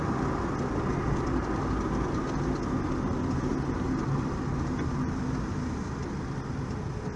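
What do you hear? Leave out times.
Car driving, heard from inside the cabin through a dashcam: steady engine and road noise.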